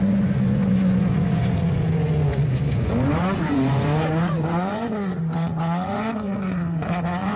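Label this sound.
car engine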